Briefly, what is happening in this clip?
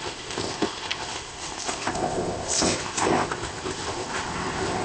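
Hands handling and opening an action camera's cardboard box: paper and card rustling, with a few sharp clicks and taps.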